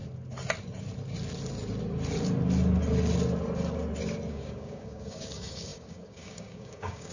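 Crisp deep-fried onion slices rustling and crackling under fingers as they are spread and tossed on a plate, with a couple of light clicks.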